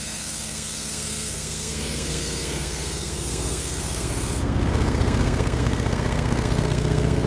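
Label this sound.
air blow gun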